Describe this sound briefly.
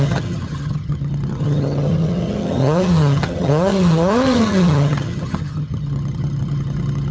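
Yamaha XSR900's three-cylinder engine through a Zard slip-on exhaust with a carbon triple-outlet tip, revved while standing.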